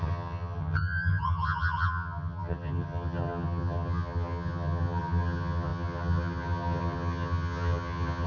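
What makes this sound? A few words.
police siren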